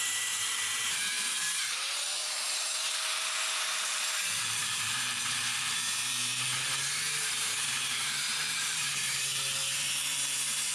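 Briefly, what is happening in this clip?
Corded angle grinder spinning up with a rising whine and running steadily as it is worked over a steel diamond-plate sheet.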